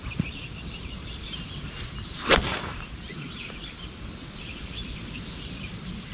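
Golf iron striking a Bridgestone e12 Contact ball in a full swing: one sharp click a little over two seconds in. Wind rumbles on the microphone and birds chirp faintly.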